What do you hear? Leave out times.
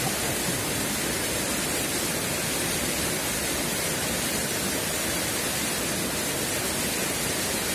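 Steady rush of flowing river water, an even hiss with no distinct events.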